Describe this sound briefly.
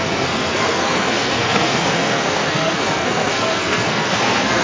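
Floodwater of a river in spate rushing past in a steady, loud, unbroken rush of noise.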